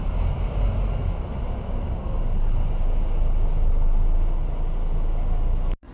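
Engine and road noise heard from inside a moving bus: a heavy, steady low rumble that grows louder about two and a half seconds in. It cuts off abruptly about five and a half seconds in, leaving a much quieter steady background.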